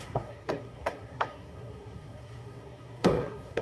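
A few short, sharp knocks, then a louder crack with a brief echo about three seconds in, sounding in a hard-walled cinder-block corridor.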